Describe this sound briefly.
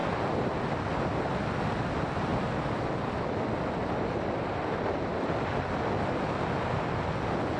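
Steady rush of airflow over the microphone of a camera mounted on a Phoenix 1600 model glider in flight: a loud, even noise with no tone in it.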